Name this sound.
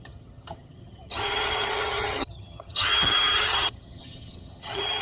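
cordless drill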